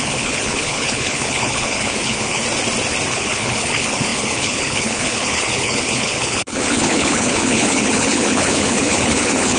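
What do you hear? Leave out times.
Steady rush of a mountain stream flowing over rocks.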